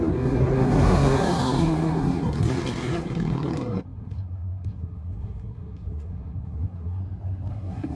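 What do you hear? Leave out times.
RB-swapped Nissan S14's straight-six engine revving up and down hard while the car drifts, its tyres squealing.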